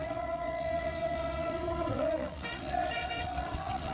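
A voice holding one long, steady note for about two seconds, then a pitch dip and a shorter held note near the end, in a singing or slogan-chanting style.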